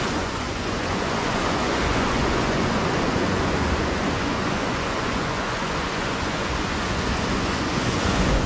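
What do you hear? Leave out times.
Sea surf breaking and washing over shoreline rocks: a continuous loud rush of water.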